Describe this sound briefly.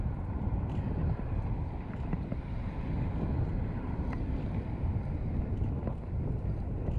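Steady wind rush on an action camera's microphone and road rumble from a moving fixed-gear bicycle, with a few faint clicks.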